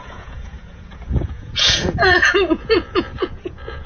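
A person laughing: a sharp breathy burst about two seconds in, then a run of short pitched laughs that fall in pitch.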